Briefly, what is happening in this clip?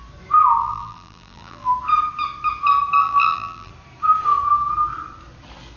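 Grey cockatiel whistling a string of short phrases with sliding notes, the same few notes repeated with short pauses between them.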